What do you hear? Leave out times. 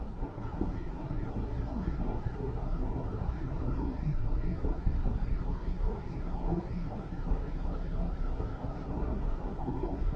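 Prusa i3 RepRap 3D printer's stepper motors whining in short, quickly changing pitches as the print head and bed move through a print, over a steady low hum.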